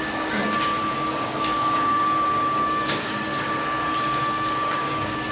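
TUPO8 automatic wall rendering machine running as its carriage travels along the mast: a steady high electric motor whine over a rough, noisy mechanical background, with a few clicks.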